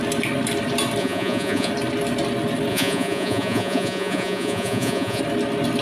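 Noodle broth boiling in a stainless steel wok on a gas stove: a steady bubbling hiss, with a couple of light clicks of the metal ladle against the pan, about one and three seconds in.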